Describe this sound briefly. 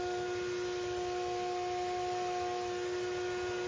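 Wet/dry shop vacuum motor running steadily with a high whine over a rushing hiss, sucking liquid out of a windshield washer reservoir through a thin line duct-taped into its hose.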